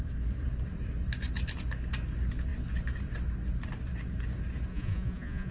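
Light clicks and taps of small metal screws and carburetor parts being handled and fitted, with a quick cluster of clicks about a second in, over a steady low hum.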